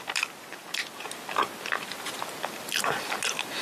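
Close-miked mouth sounds of a person chewing soft, sticky rice-cake bread filled with injeolmi cream: scattered small clicks, with a few louder ones about a second in and near the end.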